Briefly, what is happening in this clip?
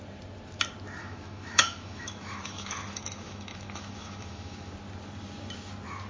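A metal spoon and knife clinking and tapping against a glass baking dish at irregular intervals, with some scraping, as bread slices are laid in and marmalade is spread over them. A low steady hum runs underneath.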